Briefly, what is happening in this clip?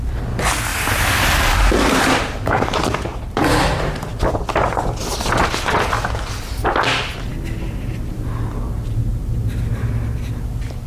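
Sheets of paper rustling and being shuffled and tossed, and a plastic food package crinkling, in short bursts with quieter gaps between, over a low steady hum.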